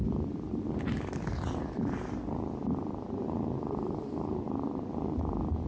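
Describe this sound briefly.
Tabby kitten purring steadily and close up, in a continuous low rhythmic rumble, the sound of a content, drowsy kitten.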